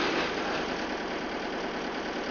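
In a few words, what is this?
engine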